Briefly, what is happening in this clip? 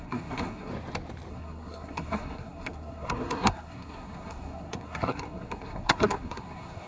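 Water slapping and washing against the hull of a small wooden boat under way.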